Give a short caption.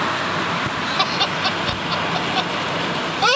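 Steady road and engine noise inside the cab of a vehicle moving at highway speed.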